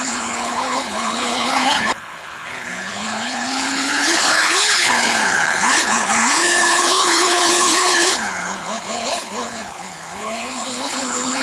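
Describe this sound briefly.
HPI Firestorm RC truck's nitro two-stroke glow engine revving up and down over and over as the truck is driven.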